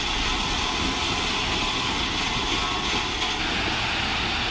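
Steady heavy-machinery noise: a dump truck's diesel engine running while gravel is loaded into its bed, a deep rumble under a hissing rush.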